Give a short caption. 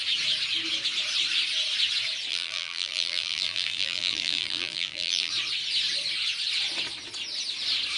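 A dense, continuous chorus of small birds chirping, with short low calls repeating underneath.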